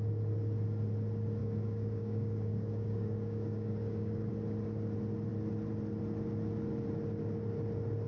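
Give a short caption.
Steady drone of a turboprop airliner in flight heard from inside the cabin: a strong low propeller hum with a few steady higher tones above it, over a constant rush of engine and air noise.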